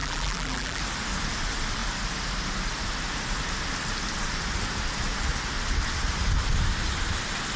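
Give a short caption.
Heavy rain falling steadily, a constant hiss.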